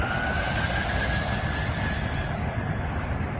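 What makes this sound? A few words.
RC car motor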